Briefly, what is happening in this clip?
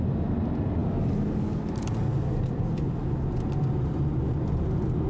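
Steady low rumble of a car's engine and tyres at cruising speed, heard from inside the cabin.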